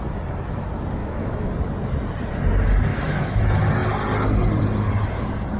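A motor vehicle passes by over steady city background noise: its engine and tyre noise rise about two and a half seconds in and fade again near the end.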